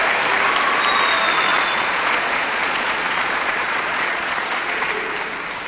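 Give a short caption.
Audience applauding, a steady clapping that slowly dies down.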